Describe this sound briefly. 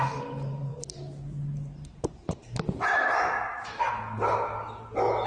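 Shelter dogs barking repeatedly in a kennel block.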